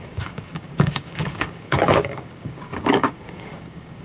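Clear plastic stamping supplies handled on a desk: a stamp-set case and an acrylic stamp block clicking and tapping. The clicks are irregular, with a cluster of louder clacks about two seconds in and another just after three seconds.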